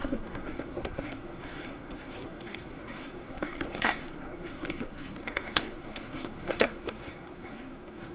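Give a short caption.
Paper tissue rustling and crinkling, with scattered small clicks of a fine metal tool against a metal watch case, as tissue is worked into a chronograph pusher socket to clean it. A faint steady hum runs underneath.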